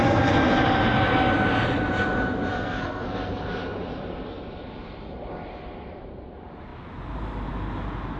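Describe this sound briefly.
Jet airliner passing close by.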